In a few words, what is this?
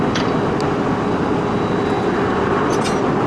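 traffic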